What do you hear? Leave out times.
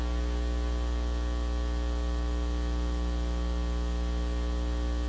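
Steady electrical mains hum in the audio feed: a low hum with a ladder of higher steady tones above it and a faint hiss, unchanging throughout.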